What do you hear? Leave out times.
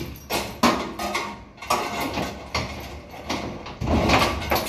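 Irregular knocks, bumps and clattering of objects being handled, dozens of sharp strikes at uneven spacing.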